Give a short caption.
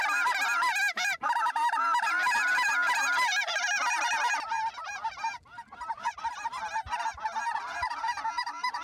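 Canada goose calls blown hard by hunters in the pit blind.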